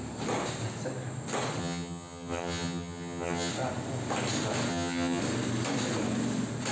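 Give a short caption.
Hands pressing rhythmically on a patient's lower back on a padded treatment table.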